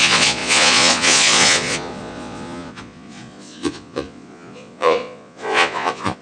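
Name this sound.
frying pan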